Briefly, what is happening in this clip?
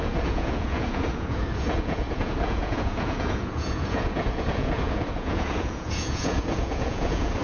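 Tank cars of a freight oil train rolling past close by: a steady rumble of wheels on rail.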